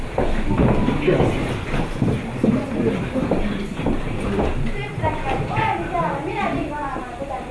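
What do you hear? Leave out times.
People speaking on a stage.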